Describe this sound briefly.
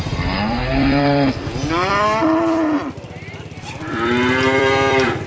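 Cattle mooing over and over.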